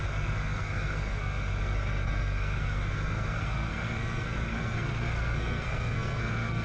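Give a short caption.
Single-engine light aircraft's piston engine and propeller droning steadily inside the cockpit, mixed with airflow noise, on approach and touchdown.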